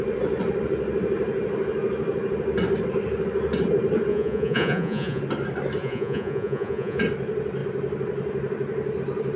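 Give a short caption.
A wire spider strainer clinking against an iron kadhai a handful of times while fried dal vadas are lifted out of the oil, over a steady low hum.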